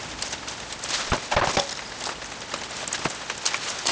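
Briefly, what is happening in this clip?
Handling noise while wrapping a metal tool handle in grip tape.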